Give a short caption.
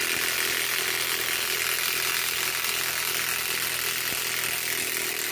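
SKIL mid-torque cordless impact wrench on speed 3 hammering steadily as it backs a long lag screw out of hardwood.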